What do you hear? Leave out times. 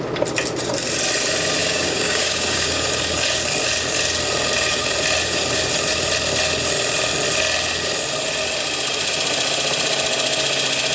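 Wood lathe running while a gouge cuts a belt groove into the rim of a spinning wooden pulley, a steady scraping over the machine's running noise.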